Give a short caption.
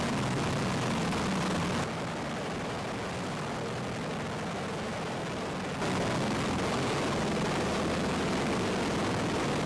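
CH-53E Super Stallion helicopters running on the ground: the steady noise of their three turboshaft engines and turning rotors.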